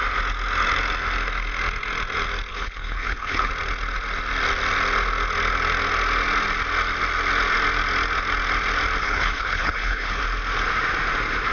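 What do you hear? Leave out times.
Go-kart engine running at speed, heard from on board the kart, its note rising and falling a little with speed. Steady rumble of wind on the microphone underneath.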